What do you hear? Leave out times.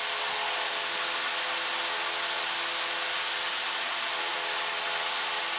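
Cessna 172 Skyhawk's engine and propeller running steadily in the climb-out, heard through the intercom audio feed as an even hiss with faint steady engine tones underneath.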